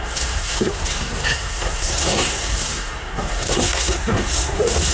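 A three-banded armadillo moving about in dry hay: irregular rustling, scratching and light taps as it pushes through the straw and noses a rubber ball, over a low steady hum.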